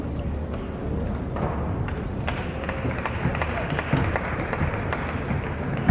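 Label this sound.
applause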